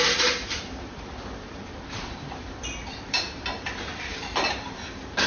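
Metal spoon and fork clinking and scraping against a stainless steel pan while working spaghetti through a creamy cheese sauce: a series of sharp clinks, a few ringing briefly.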